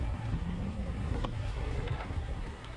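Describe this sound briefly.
Mountain bike rolling fast over a dirt trail, with wind rushing over the onboard microphone.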